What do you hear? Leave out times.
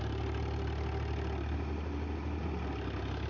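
Diesel tractor engine running steadily close by, its speed shifting slightly a few times.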